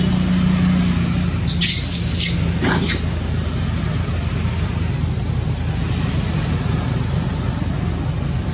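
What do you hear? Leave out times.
Steady outdoor road-traffic rumble and hiss.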